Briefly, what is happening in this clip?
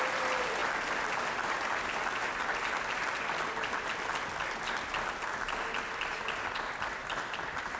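Audience applauding: dense clapping that slowly thins.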